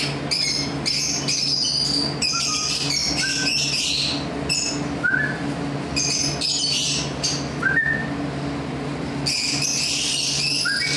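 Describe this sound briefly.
Many small birds chirping and chattering almost without pause, with a few short rising chirps, over a steady low hum.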